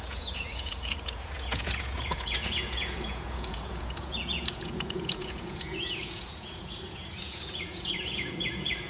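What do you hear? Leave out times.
Outdoor ambience: small birds chirping on and off over a low steady rumble, with a few faint clicks.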